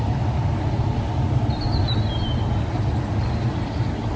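A steady low rumble, with a short, slightly falling bird chirp about two seconds in.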